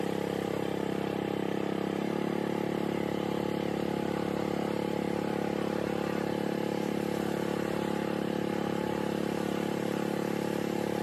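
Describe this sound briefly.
Small boat engine running steadily.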